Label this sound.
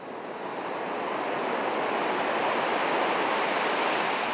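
ocean waves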